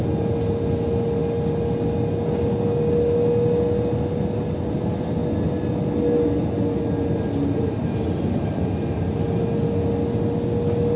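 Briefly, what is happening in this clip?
Translohr tram heard from inside the car.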